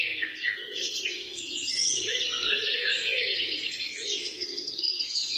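Birds chirping and twittering in a dense, continuous chorus of quick high notes and trills, with a fainter lower fluttering sound underneath.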